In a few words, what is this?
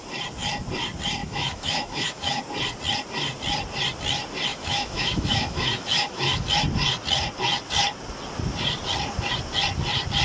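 rasping tool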